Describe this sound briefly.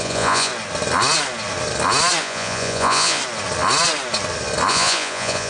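Zenoah G23LH 23cc two-stroke scooter engine with a tuned expansion pipe, running steadily at idle.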